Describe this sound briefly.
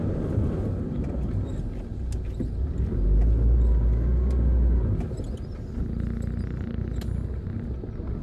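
Nissan GQ Patrol 4WD's engine heard from inside the cab, driven hard off-road.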